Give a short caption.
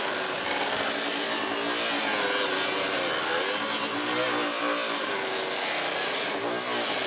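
Homemade disc sander built from a blender motor, running while a mirror frame's edge is pressed against its sanding disc. A gritty sanding rasp sits over the motor's whine, whose pitch sags under the load.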